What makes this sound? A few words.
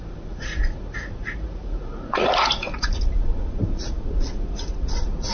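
safety razor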